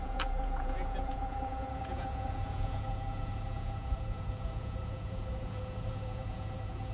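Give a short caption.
Motorboat engine running steadily: a low rumble under a steady hum.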